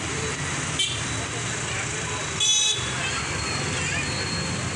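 Busy street traffic with a steady low engine rumble, cut by two short vehicle horn toots: a brief one just over half a second in and a louder one about two and a half seconds in.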